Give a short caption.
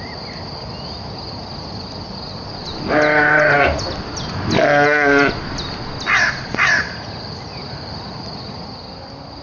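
Lambs bleating.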